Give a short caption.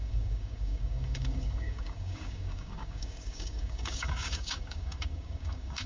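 Clicks and rattles of hands handling a plastic desk telephone and its clip-on test leads.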